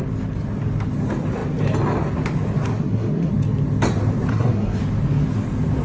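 Steady low rumble of commercial kitchen equipment, the large gas stove burners and overhead extractor hood, with a few faint clicks, the clearest about four seconds in.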